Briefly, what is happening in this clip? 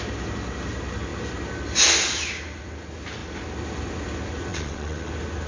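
Diesel-electric locomotive idling with a steady low rumble.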